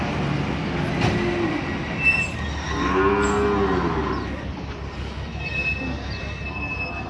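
Zebu cattle in a holding pen mooing: one long moo about two and a half seconds in that rises and then falls in pitch, after a shorter, weaker call a second or so earlier.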